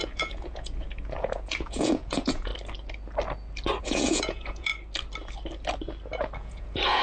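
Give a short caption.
Noodles being slurped off chopsticks, about five loud slurps with wet chewing and small clicks between.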